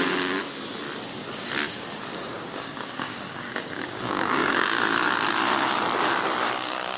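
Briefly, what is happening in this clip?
Motocross dirt bikes racing past on a dirt track, their engines revving hard.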